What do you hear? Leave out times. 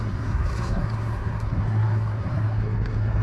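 Steady low drone of road traffic.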